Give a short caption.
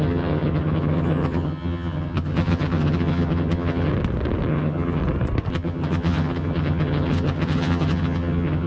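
Fireworks display: aerial shells bursting in rapid, overlapping succession, many bangs over a continuous low rumble with no break.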